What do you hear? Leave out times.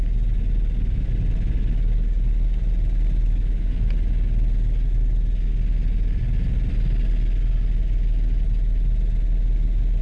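Helicopter cabin noise in cruise flight, heard from inside the cabin: a loud, steady low drone of rotor and engine, with a faint steady whine above it.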